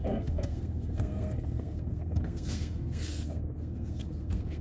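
Car engine idling, heard from inside the cabin: a steady low hum with a few faint clicks and rustles over it.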